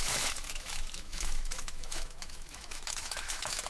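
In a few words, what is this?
footsteps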